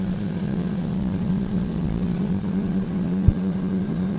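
Steady mechanical hum with a constant low tone, and a single sharp click about three and a half seconds in.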